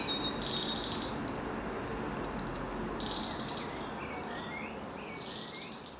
46 St. Francis Road
Recorder during the flypath closure week due to the ash cloud.
Recorder: Edirol R4Pro
Microphones Oktava MK-012 in Bluround® setup
18 April, 09:45